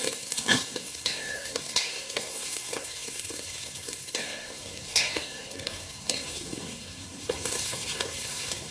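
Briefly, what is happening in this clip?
Shallots, garlic, ginger and green chillies sizzling as they sauté in hot oil in a stainless steel pot, with a spoon stirring them and scraping and knocking against the pot.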